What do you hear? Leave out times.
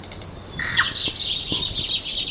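Birds chirping: a few scattered high calls.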